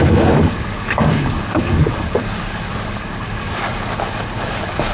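Distant Caterpillar excavator's diesel engine running steadily, with a louder rumble in the first second and a few sharp knocks between one and two and a half seconds in.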